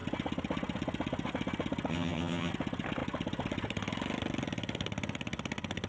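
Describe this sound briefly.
Small fishing boat's engine running steadily at trolling speed, with a fast, even beat.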